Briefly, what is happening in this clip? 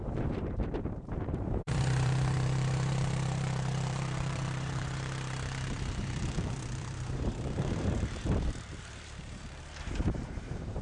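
A motor vehicle's engine running at a steady pitch, heard through a loud rushing noise like wind on the microphone.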